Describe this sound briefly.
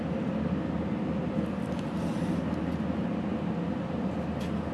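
A steady low-pitched background noise, with a few faint light clicks on top.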